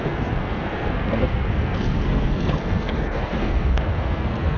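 Wind buffeting the camera's microphone: a loud, steady, low rumble.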